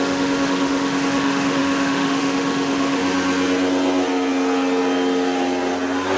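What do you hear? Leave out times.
Hoover WindTunnel upright vacuum cleaner running loud and steady on carpet.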